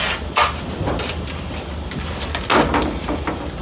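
A few faint, short clicks and knocks, the clearest about half a second in and near three seconds in, over a low steady hum.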